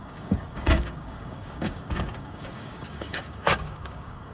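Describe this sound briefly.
Irregular knocks, clicks and light clatter of objects being handled and set down.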